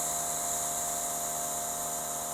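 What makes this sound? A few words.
breath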